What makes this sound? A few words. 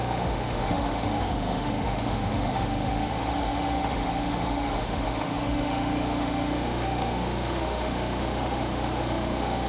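ATV engine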